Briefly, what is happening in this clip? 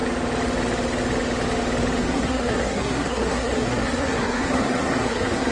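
Steady machine hum with a constant low tone, unchanging throughout.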